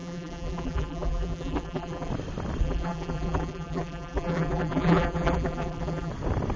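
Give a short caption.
Wind rushing over the microphone of a moving motorcycle, mixed with its engine and the surrounding road traffic.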